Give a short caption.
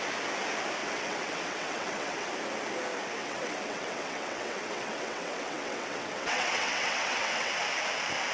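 Water pouring over a masonry weir and splashing into the pool below, a steady rushing hiss.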